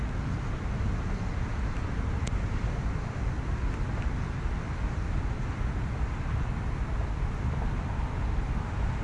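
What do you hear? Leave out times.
Steady wind noise on the microphone: a low, even rush with no distinct events.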